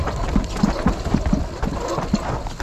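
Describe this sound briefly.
Mountain bike clattering down a rough trail: a dense run of irregular knocks and rattles over a steady low rumble of tyres and wind.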